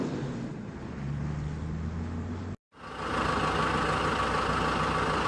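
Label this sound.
engine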